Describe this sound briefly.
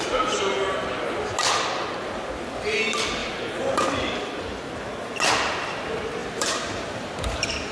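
Badminton rackets striking a shuttlecock in a rally.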